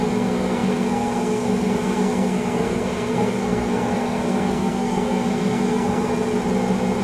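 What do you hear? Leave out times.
Ankarsrum stand mixer running steadily with its dough hook, a constant motor hum as it kneads bread dough.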